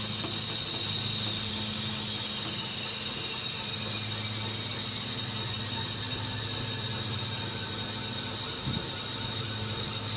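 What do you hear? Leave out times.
Electric traction motor and driveshaft of a converted Chevrolet Express van coasting in torque mode at zero throttle, with no regenerative braking.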